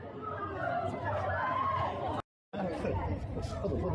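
Chatter of several men's voices talking at once, broken by a moment of dead silence about two and a half seconds in.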